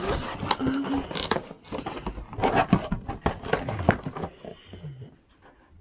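Cardboard doll box being handled and turned over: irregular rustling, scraping and tapping of cardboard, dying down after about four and a half seconds.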